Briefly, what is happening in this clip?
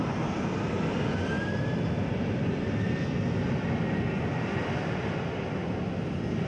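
Boeing 737-800's CFM56 turbofan engines running loud and steady at takeoff thrust.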